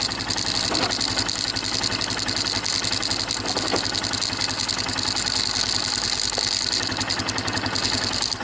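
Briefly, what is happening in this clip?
ATV engine idling steadily, heard close.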